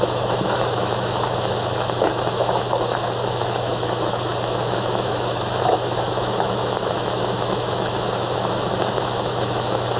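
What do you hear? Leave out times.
Steady hiss and low hum of an old optical film soundtrack, with scattered faint crackles and clicks.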